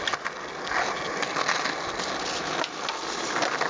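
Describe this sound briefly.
Skateboard wheels rolling on rough asphalt, with sharp clacks of the board hitting the ground.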